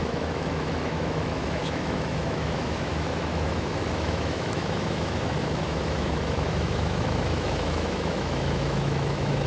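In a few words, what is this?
airplane engine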